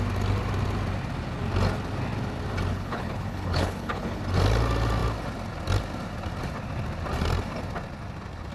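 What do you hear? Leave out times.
Diesel tractor engine running under load.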